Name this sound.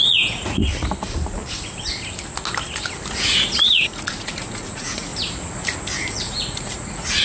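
bird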